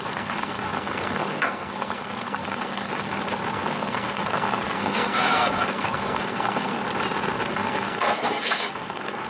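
Thick milk-and-cornstarch sauce simmering and sizzling in a cast-iron skillet, with a few short scrapes and taps of a wooden spoon against the pan, two of them close together near the end.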